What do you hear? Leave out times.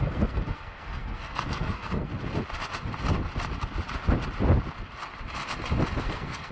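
Strong gusty wind buffeting the microphone, rising and falling in gusts, with a thin plastic rain poncho flapping and crackling in it.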